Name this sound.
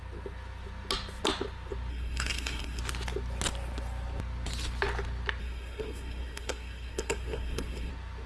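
fly-tying vise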